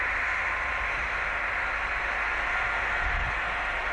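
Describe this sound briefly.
KiHa 40 diesel railcar running toward the listener through snow: a steady low engine rumble under an even hiss of wheels and spray.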